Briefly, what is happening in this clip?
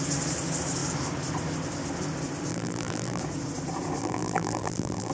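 Low, steady hum of a calm honeybee colony in an open top bar hive, worked without smoke, under a continuous high-pitched insect trill.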